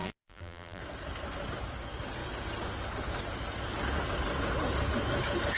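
A boat's motor running with a steady low rumble, growing louder about four seconds in. Voices come in near the end.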